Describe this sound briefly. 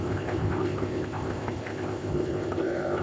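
Brown rice boiling hard in an aluminium pot: a steady bubbling over a low, constant rumble, with a few light clicks as a steel ladle stirs it.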